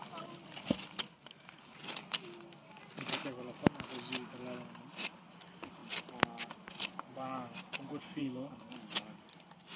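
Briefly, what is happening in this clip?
Fixed-blade knife carving a point on a dry wooden stick: a string of short, sharp cutting and scraping strokes at an uneven pace, with a few louder clicks of the blade biting the wood.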